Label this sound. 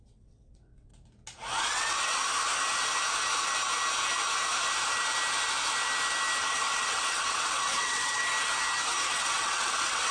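hair dryer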